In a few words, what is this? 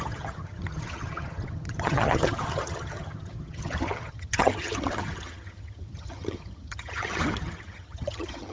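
kayak paddle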